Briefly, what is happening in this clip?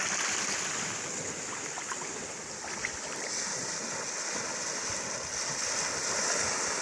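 Small sea waves washing up on a sand and pebble beach, a steady hiss that swells louder several times as the waves come in.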